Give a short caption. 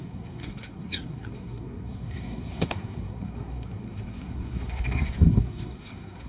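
Backyard birds' wings flapping at a seed feeding spot.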